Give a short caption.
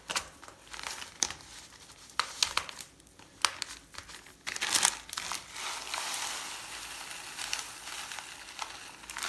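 A plastic bag of uncooked rice crinkling as rice is poured from it into a sock.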